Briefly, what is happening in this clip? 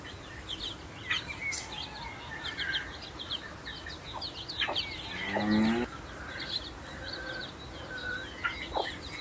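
Chicks peeping, many faint short high notes over and over.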